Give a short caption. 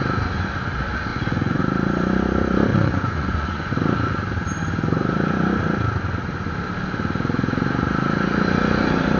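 Motorcycle riding in slow road traffic.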